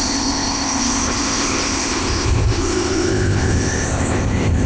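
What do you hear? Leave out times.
A turboshaft gas-turbine engine in a racing boat runs with a high whine whose pitch climbs steadily as the engine spools up and the boat gets under way. A lower tone rises with it over a steady rumble.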